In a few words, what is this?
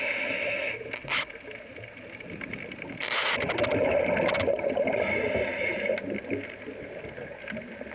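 underwater bubbles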